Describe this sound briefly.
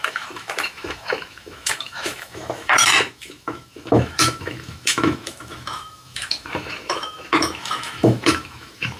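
Close-miked eating sounds of rice-and-leaf wraps: chewing and smacking, with chopsticks and spoons clicking against ceramic bowls.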